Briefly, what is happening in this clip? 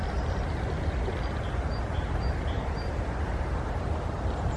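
Outdoor countryside ambience.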